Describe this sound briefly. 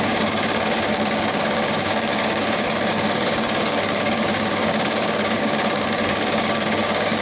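A cine film projector running steadily.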